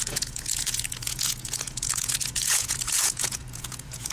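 Foil wrapper of a trading-card pack crinkling and crackling as hands tear it open and pull the cards out, with a couple of louder crackles about three seconds in.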